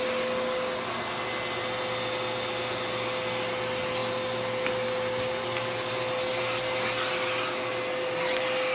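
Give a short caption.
Vacuum cleaner running steadily, drawing air through its hose wand, with a steady whine over the rush of suction.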